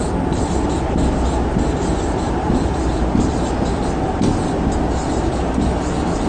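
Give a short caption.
Marker pen writing on a whiteboard: light scratching strokes with small ticks scattered through, over a steady low hum.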